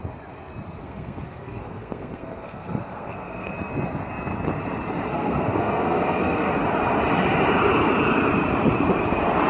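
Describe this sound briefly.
Airbus A380's four jet engines on landing approach, growing steadily louder as the airliner flies low overhead.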